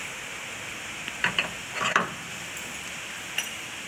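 Metal tools and parts being handled on a workbench: a few short metallic clicks and a scrape between about one and two seconds in, and a faint click near the end.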